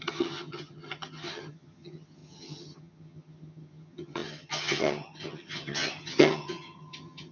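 Two bouts of scraping and rustling, the second ending in a sharp click, over a steady low hum.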